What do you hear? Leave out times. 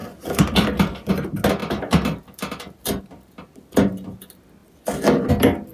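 Hands handling tools and a heavy sheet-metal toy truck.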